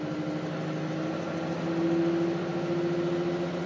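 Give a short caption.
Pulsed DC stepper motor running on a test rig: a steady electrical hum with a fast pulsing buzz.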